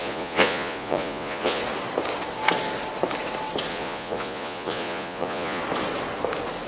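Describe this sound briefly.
Footsteps of a person walking at a steady pace on a hard, polished stone floor, with evenly spaced sharp heel strikes.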